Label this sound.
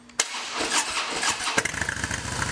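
motorcycle engine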